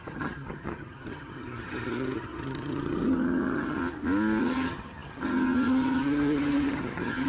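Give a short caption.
Yamaha YZ250 two-stroke dirt bike engine running while being ridden. The revs rise and fall.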